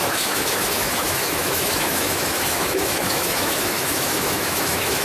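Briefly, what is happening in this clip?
Steady rain falling on leafy foliage: an even hiss with scattered individual drops ticking.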